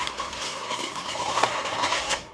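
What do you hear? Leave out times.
Knife cutting through a seared ribeye steak on a board.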